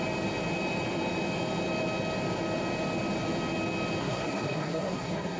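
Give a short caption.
Airbus A320neo's Pratt & Whitney PW1100G geared turbofan engines running steadily, a constant whine of several steady tones over a broad rush, with no rise or fall.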